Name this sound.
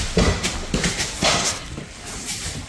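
footsteps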